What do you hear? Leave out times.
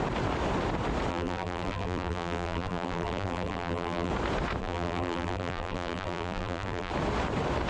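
Car cruising at expressway speed: a steady rush of wind and tyre noise, with wind on the microphone.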